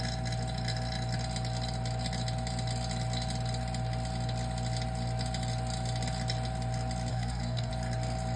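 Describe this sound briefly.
Oil-sealed vacuum pump running steadily as it pulls the chamber down to near full vacuum, with a constant low hum and a steady whine.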